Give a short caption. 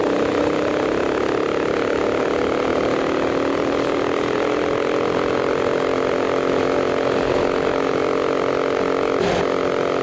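Racing kart engine at speed, heard from onboard.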